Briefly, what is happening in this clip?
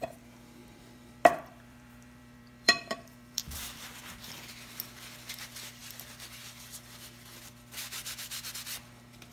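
Paintbrush, varnish tin and paper cup handled on a wooden workbench.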